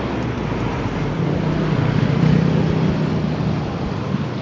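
Street traffic noise: a motor vehicle's engine running close by, its hum growing louder toward the middle and then easing off, over a steady background of road noise.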